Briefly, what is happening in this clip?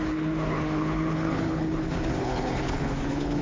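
BMW E36 drift car's engine revving hard.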